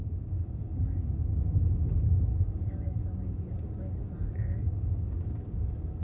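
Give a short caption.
Steady low rumble of a car driving at road speed, heard from inside the cabin.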